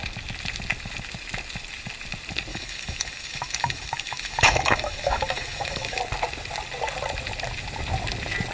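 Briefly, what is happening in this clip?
Underwater sound of a speargun dive.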